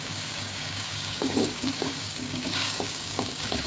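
Wooden spatula stirring a chili-and-shallot seasoning in a metal wok, knocking against the pan a few times, over a steady sizzle from the pan.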